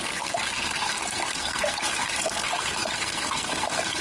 Owl Creek, Queeny Park, Town and Country, Missouri, USA - Owl Creek Cascade
Recording from cascade in Owl Creek in Queeny Park
Missouri, United States, 16 August 2022